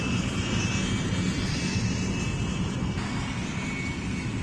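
Jet aircraft engine running steadily: a high whine over a broad rumble.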